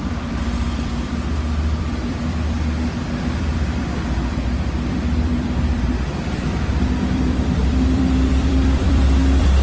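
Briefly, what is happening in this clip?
Sri Lanka Railways Class S12 diesel multiple unit pulling out: its diesel engine drones steadily, the pitch creeping up as it gathers speed, with the carriages rolling past.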